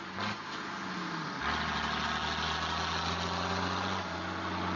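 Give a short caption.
Diesel engine of a 400 hp Fendt 824 tractor working hard under load while hauling a loaded three-axle trailer, its note rising and falling with revs as it passes.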